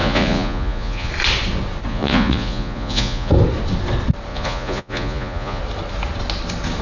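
Cable handling: a network cable rustling and rubbing as it is fed along the top of a shelf unit, with scattered light knocks and clicks. The sound cuts out briefly about two-thirds of the way through.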